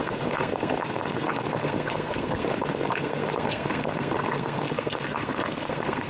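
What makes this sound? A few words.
scissors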